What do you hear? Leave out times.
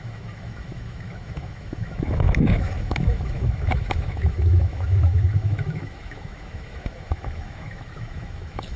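Muffled underwater ambience through a GoPro housing: a steady low rumble of water with scattered faint clicks.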